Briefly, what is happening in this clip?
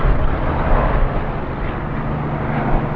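Jet airliners on approach.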